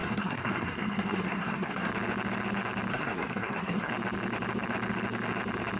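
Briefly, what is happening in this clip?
Small scooter engine running steadily at riding speed over a constant rush of road and wind noise.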